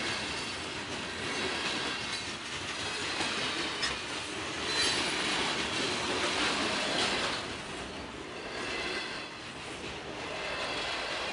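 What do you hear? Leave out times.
Freight cars of a passing train rolling by: a steady rumble of wheels on rail, broken by repeated clicks and knocks as the wheels cross rail joints. A high wheel squeal comes and goes.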